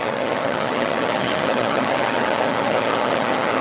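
Steady rushing machine noise with a low hum, like room air conditioning running, with a few faint handling ticks.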